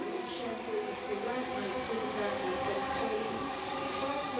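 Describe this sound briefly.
Class 315 electric multiple unit moving through the platform: a steady run of traction and wheel-on-rail noise with a hum of several held tones.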